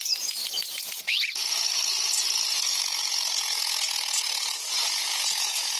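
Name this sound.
toy tractor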